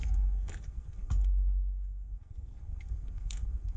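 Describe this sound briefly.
Irregular small clicks and taps as fingers press a self-adhesive LED backlight strip down along the metal reflector rail of an LCD panel.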